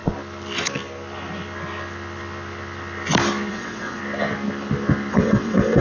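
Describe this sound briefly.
Steady electrical mains hum under scattered sharp clicks and taps from drawing input on a computer.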